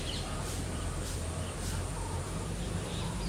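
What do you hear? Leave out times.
Outdoor ambience at a pond: birds chirping on and off throughout, over a steady background hiss.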